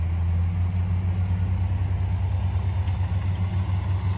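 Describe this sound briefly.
Heavy dump truck's diesel engine running steadily while its hydraulic hoist tips the overloaded bed.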